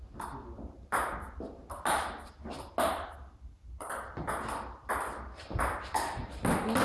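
Table tennis rally: the ball clicking off the rubber bats and bouncing on the Tibhar table, a quick, uneven run of sharp knocks, each with a short echo, the loudest near the end.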